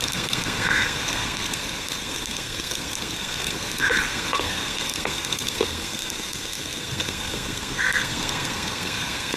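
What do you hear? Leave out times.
Squid chilly bubbling and sizzling in a clay pot over a wood fire, with many sharp crackles and pops. A crow caws several times over it.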